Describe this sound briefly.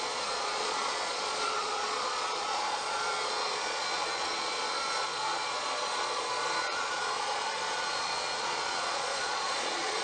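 Hand-held power tool cutting a corrugated sheet-metal panel, its motor and the cut running steadily with a high tone.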